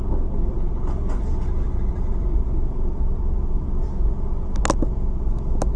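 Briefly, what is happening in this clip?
Steady low rumble of a car sitting in traffic, heard from inside the cabin through a dashcam microphone, with a few scattered clicks and knocks.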